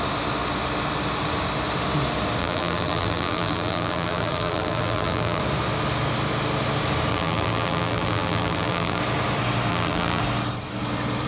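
Flatbed tow truck's engine running steadily, powering the winch that drags a dead Humvee up the tilted bed. The sound eases off about ten and a half seconds in.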